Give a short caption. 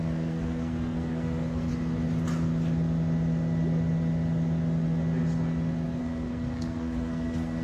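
Steady, loud machine drone with a low hum of several fixed pitches, typical of the furnace and glory-hole blowers in a glassblowing studio.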